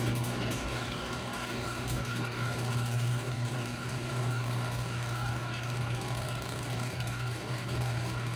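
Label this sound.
motor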